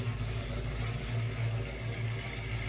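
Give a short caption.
Car engine idling steadily close by.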